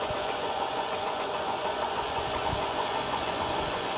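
Standing USATC S160 2-8-0 steam locomotive hissing steadily as it simmers before departure, with heavy rain falling.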